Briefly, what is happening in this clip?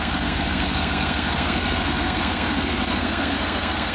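Band sawmill's drive engine running steadily at idle, with no log being cut.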